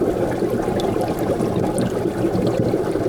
Lithuania, Utena, undersnow stream
a stream covered by snow
4 March 2013